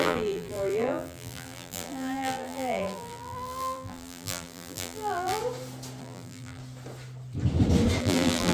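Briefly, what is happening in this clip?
Goats bleating in short, wavering calls, on and off throughout, over a steady low hum.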